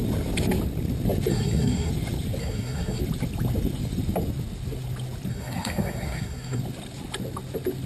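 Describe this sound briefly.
Water lapping against a bass boat's hull with some wind, a faint steady hum from the bow-mounted electric trolling motor, and a few short splashes as a hooked bass thrashes at the surface beside the boat.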